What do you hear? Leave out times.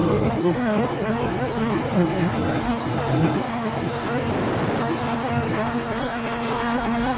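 Ariane 5 ECA rocket lifting off, its Vulcain 2 main engine and two solid rocket boosters burning.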